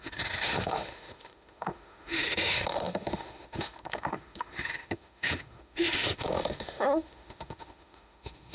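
Large bent carving gouge (клюкарза) cutting curled shavings from the hollow of a wooden bowl, each stroke a scraping slice lasting about a second. There are about four such strokes, with short sharp clicks in between.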